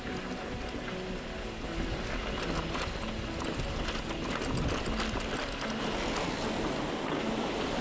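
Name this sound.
bicycle ride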